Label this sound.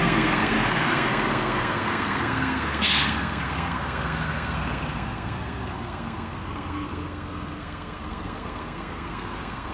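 dump truck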